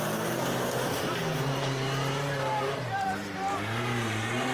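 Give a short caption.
Off-road race buggy's engine revving hard under load, its pitch rising and falling repeatedly as it claws up a steep dirt climb.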